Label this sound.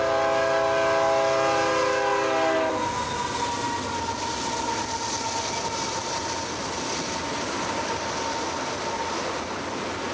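freight train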